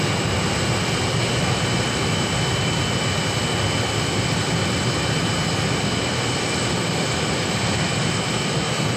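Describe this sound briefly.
Oxy-fuel cutting torch flame hissing steadily as it burns through the head of a seized excavator track shoe bolt that could not be undone with a wrench.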